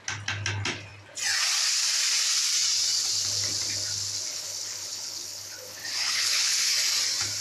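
Hot tadka (tempering oil with whole red chillies and spices) hitting a pot of moong masoor dal and sizzling. A few sharp metal clicks come first. The sizzle starts suddenly about one and a half seconds in and slowly dies down, then surges again near the end as more of the oil is scraped in.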